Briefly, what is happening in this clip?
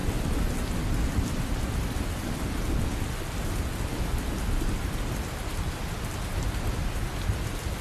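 Heavy monsoon rain pouring steadily, with a continuous deep rumble underneath.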